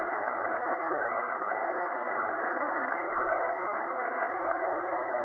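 Tecsun H-501X shortwave receiver's speaker giving a steady hiss of band noise on 7268 kHz lower sideband, with no voice on the channel. About three and a half seconds in, a steady whistle comes in and holds.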